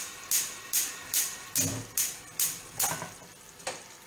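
Gas hob's spark igniter clicking about twice a second while the burner knob is held in, stopping about three and a half seconds in as the burner lights.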